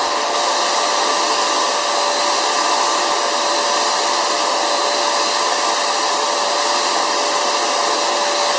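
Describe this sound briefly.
White vacuum cleaner running steadily with its nozzle pulling at folded futon bedding: a comforter and sheets. An unchanging motor whine with a fixed tone over rushing air.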